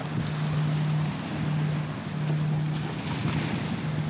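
Wind buffeting the microphone outdoors, over a steady low hum that cuts out and returns every second or so.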